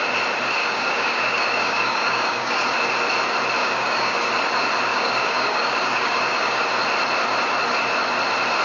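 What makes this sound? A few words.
diesel locomotive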